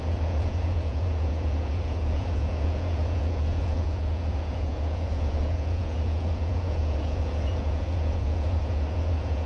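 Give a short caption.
Scania N230UD double-decker bus running at steady speed, heard from inside on the upper deck: an unbroken low engine drone under a steady rush of road and wind noise.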